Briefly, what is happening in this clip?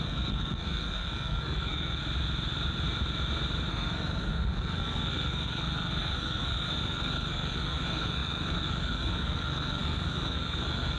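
Royal Enfield Bullet 500's single-cylinder engine running on the move, first as a beat of separate low pulses at low revs.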